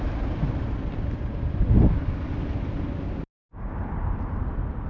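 Outdoor street ambience: steady road traffic noise mixed with wind on the microphone, swelling once about two seconds in. The sound cuts out completely for a moment about three and a half seconds in, then resumes.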